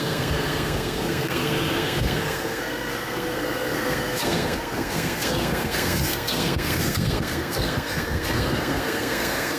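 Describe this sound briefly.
Shop vac running steadily with a constant motor whine, its hose nozzle sucking along car floor carpet.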